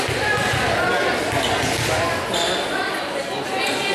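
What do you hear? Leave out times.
Noise of a volleyball match in a gym. Spectators and players shout and cheer over one another, and the ball repeatedly slaps off hands and thumps on the hardwood floor, all echoing in the large hall.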